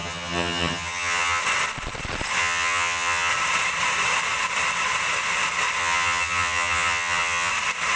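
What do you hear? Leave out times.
Vertical band sawmill cutting through a teak log, a steady rushing hiss of the blade in the wood.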